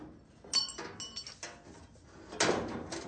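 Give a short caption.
Thin aluminum sheet panel clinking and rattling against the car's metal radiator support as it is set in place.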